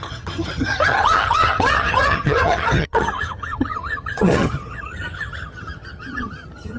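A person laughing hard: a quick run of repeated ha-ha bursts, the loudest part, broken off by a sudden cut, followed by quieter wavering high-pitched sounds.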